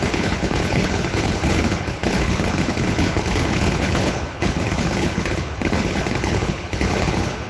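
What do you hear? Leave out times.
Kerala temple-festival fireworks (vedikettu): a dense, unbroken barrage of firecracker blasts with aerial shells bursting overhead.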